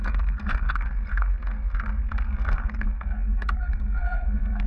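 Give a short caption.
Mountain bike riding fast over a rough rock and dirt trail: constant rattling and sharp knocks from the bike over bumps, over a heavy rumble of wind buffeting the microphone.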